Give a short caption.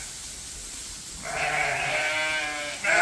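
A flock of sheep bleating, many overlapping calls at different pitches, almost without a break.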